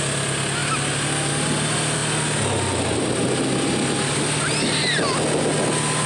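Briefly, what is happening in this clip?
Quad (ATV) engine running as it is ridden along a street.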